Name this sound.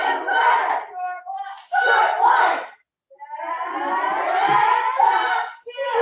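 children shouting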